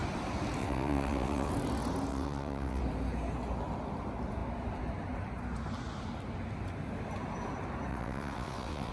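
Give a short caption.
City street ambience.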